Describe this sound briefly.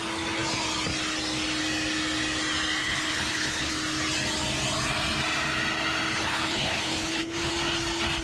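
Ridgid wet/dry shop vacuum: a few knocks and clicks as it is handled.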